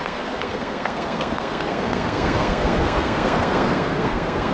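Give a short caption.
Surf washing onto the beach, with wind on the microphone and a few faint clicks scattered through.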